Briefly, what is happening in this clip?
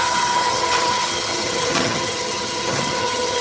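Double-head vertical hot-air popcorn machine running: a steady mechanical whir with an even, high hum.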